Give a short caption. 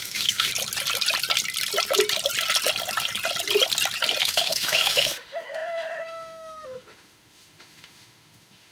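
Water poured from a plastic bottle into a hot metal pot on a wood fire, splashing and hissing on the hot metal.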